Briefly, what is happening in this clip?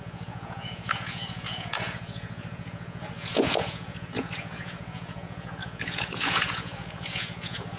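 Irregular short rustles and crackles of fresh leaves and dry ground litter being handled and stuffed into a rubber tire, some coming in quick clusters.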